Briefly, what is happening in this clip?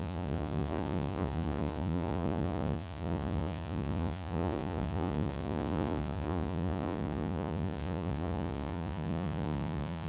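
Outboard motor of a 3D Tender Nividic rigid inflatable boat running underway, a steady low engine note under wind on the microphone and water rushing past the hull.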